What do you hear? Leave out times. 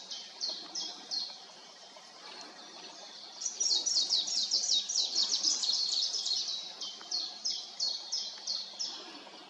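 Songbirds singing.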